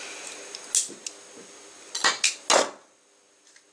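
Corded rotary tool running faintly with a steady hum as it works on a plastic camera mount, broken by four sharp clicks and clacks of the tools against the camera, about a second in and then three close together a little past two seconds. The tool's hum stops abruptly near three seconds.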